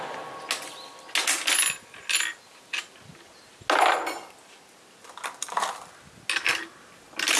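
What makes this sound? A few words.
rifle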